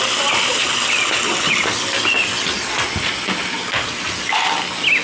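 Water jetting from a PVC return pipe into a round plastic fish tank, a steady splashing hiss with small spatters. It is the filtered water coming back from the tank's filter.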